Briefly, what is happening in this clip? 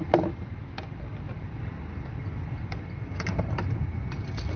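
A laptop's screen frame and hinge being handled: scattered clicks and light knocks, about ten in all.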